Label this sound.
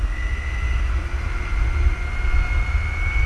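electric motor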